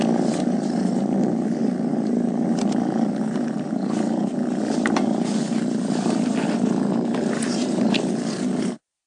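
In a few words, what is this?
cat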